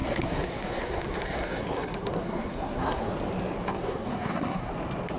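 A spinning reel being cranked, its faint ticks under steady wind and surf noise, with one sharp click near the end.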